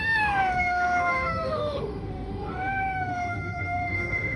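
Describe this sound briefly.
Two tabby cats yowling at each other in a standoff: long, drawn-out calls, one after another, each sliding down in pitch, sometimes overlapping, and growing louder as it goes. It is the threat yowling of rival cats squaring up before a fight.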